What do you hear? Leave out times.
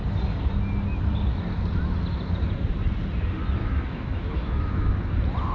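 Steady low wind rumble on the microphone.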